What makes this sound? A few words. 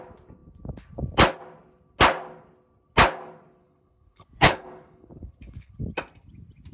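pistol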